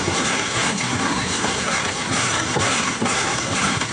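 Milwaukee powered drain snake running, its spinning steel cable rattling and clicking against the pipe as it is fed down a greasy, partly blocked kitchen sink drain line.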